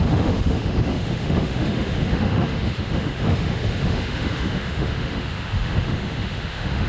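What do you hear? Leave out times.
Honda ADV 150 scooter's single-cylinder engine running as it rides through traffic, with wind buffeting the microphone.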